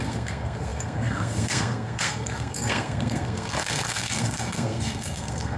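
Puppies crunching and chewing biscuits, with irregular sharp crunches and clicks.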